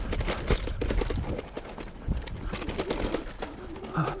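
Mountain bike clattering over a rough downhill trail at speed: a quick, irregular run of knocks and rattles from the bike over a steady low rumble of wind and tyre noise.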